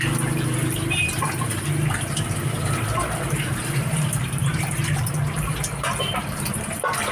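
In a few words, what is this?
mussel shells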